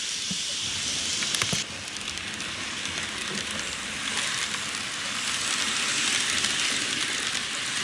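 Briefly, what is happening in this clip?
N-gauge model trains running on KATO Unitrack, giving a steady high-pitched hiss and whir from their small motors and wheels, with a few light clicks.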